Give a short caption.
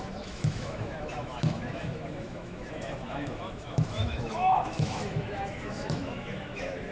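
Footballs being kicked on a grass pitch: about six sharp thuds at irregular intervals.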